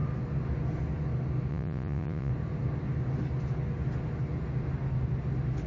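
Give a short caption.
Steady running noise inside a V/Line diesel passenger train moving at speed: a low, even drone.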